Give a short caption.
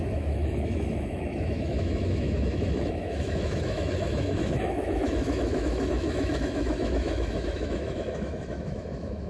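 Freight train cars rolling past at close range, steel wheels running steadily on the rail.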